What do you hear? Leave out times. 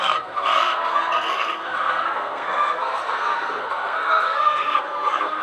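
A flock of chickens clucking, many birds at once in a steady chorus with short higher calls mixed in.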